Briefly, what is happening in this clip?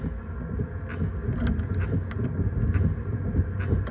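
Steady low rumble with many scattered light clicks and taps, the handling noise of a phone's microphone held close.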